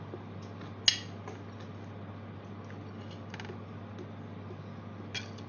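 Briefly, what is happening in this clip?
Metal spoon clinking and scraping against a plate while scooping rice and meat: about a dozen short, sharp taps spread irregularly, over a steady low hum.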